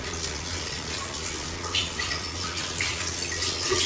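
Bathroom mixer tap running into a ceramic sink basin, with hands splashing in the stream and a few sharper splashes about two, three and four seconds in.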